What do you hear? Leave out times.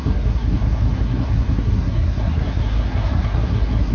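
Can-Am ATV engine running steadily while riding, with a dense low rumble.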